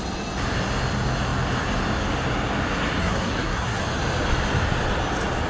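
Steady mechanical background noise, an even rush with a low hum under it, growing a little louder about half a second in.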